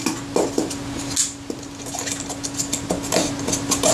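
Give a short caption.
Scattered light metallic clicks and taps as the Rolleiflex Automat's shutter release button and the metal body part around it are handled and worked, the release stem freshly wiped of sticky old oil.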